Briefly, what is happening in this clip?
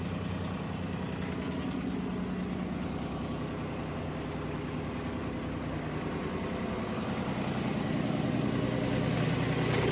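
Universal M25-XP three-cylinder marine diesel idling steadily, running on freshly replaced engine mounts, exhaust riser and hump hose.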